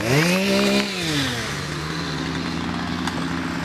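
Two-stroke chainsaw revving up sharply in the first half second, then running steadily at a slightly lower pitch while cutting brush.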